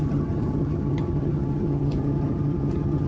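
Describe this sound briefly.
Boeing 787 Dreamliner cabin noise: a steady low rumble of engines and airflow with a steady high whine running through it. A few faint clicks come late on.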